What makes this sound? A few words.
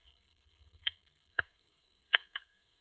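clicks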